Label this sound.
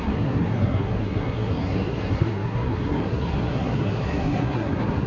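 freight train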